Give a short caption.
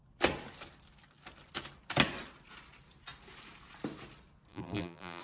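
Cardboard packaging being handled and cut open with a box cutter: paper and cardboard rustling and scraping, broken by several sharp knocks and clicks.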